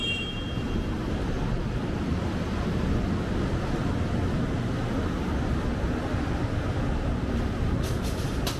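City street ambience: a steady low rumble of traffic. A brief high-pitched tone sounds at the start, and a few sharp clicks come near the end.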